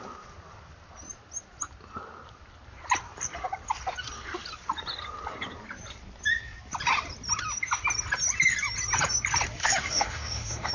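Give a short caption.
A pack of African wild dogs at a kill, giving many short, high-pitched twittering calls that overlap one another.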